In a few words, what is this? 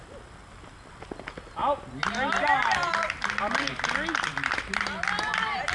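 softball bat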